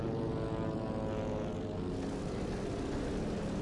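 Propeller engines of a formation of WWI-era biplanes droning steadily in flight.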